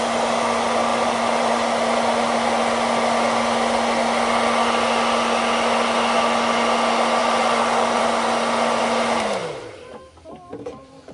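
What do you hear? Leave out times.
Hair dryer running steadily, a rush of air over a low motor hum.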